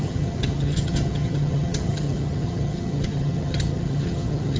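Small precision screwdriver clicking and ticking against a screw and the metal hinge of a laptop display: about ten scattered light clicks at irregular spacing, over a steady low hum.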